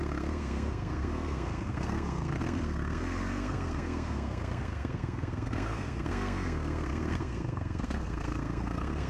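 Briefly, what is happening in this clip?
Yamaha YFZ450R quad's single-cylinder four-stroke engine under racing throttle, its pitch rising and falling again and again as the rider opens and closes the throttle.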